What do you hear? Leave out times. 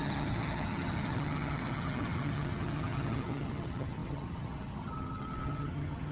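Heavy diesel engine of earthmoving machinery running steadily, its note shifting a few times with load.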